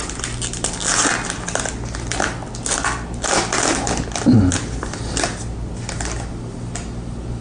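Baseball card pack wrapper being torn open and crinkled in the hands, a run of sharp crackly rustles that dies away to faint handling of the cards after about six seconds.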